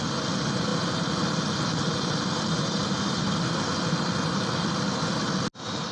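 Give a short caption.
Gas torch flame burning with a steady rushing noise while heating small steel screws red-hot. The sound stops abruptly and resumes several times.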